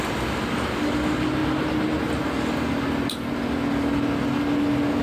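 Steady rushing noise of a running cooling fan, with a low hum coming in about a second in. A single sharp click sounds just past the middle.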